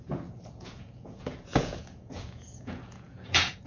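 Scattered light knocks and taps of a book being handled and laid on a wooden table, with a short rustle of its plastic wrapping being picked at near the end.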